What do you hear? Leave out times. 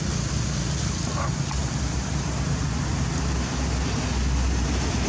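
Steady outdoor background noise, heavy in the low end.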